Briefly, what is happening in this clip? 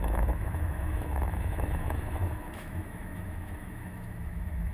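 Inside the cabin of a 2011 Subaru WRX driven hard: its turbocharged EJ255 flat-four engine running, getting louder and quieter in turns, over a heavy low rumble.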